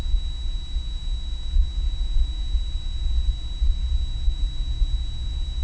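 A low-frequency hum recorded through a microphone and a microbarograph: a deep, uneven rumble that flickers in level, with loudness peaks every couple of seconds. Over it runs a steady high-pitched tone, with a faint steady tone near 1 kHz, which the recordist attributes to the microbarograph's 1 kHz sampling.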